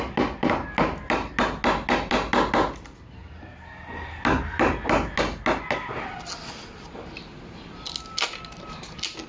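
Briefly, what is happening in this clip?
Wooden mallet striking a steel wood chisel to cut a mortise hole in a thick hardwood bench seat.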